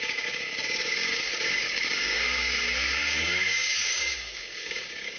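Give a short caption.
Trial motorcycle engine running at low speed over rough ground.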